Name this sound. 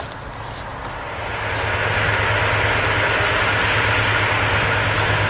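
diesel locomotive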